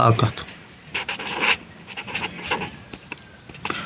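A man's voice speaking a word at the start, then a pause filled only with faint, soft sounds.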